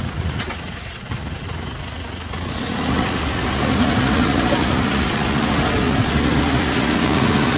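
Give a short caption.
Engine of a heavily loaded six-wheel-drive logging truck labouring over rough mud, its pitch rising and falling as the revs change. A couple of short clunks come from the truck as it lurches, with its front wheels lifting off the ground.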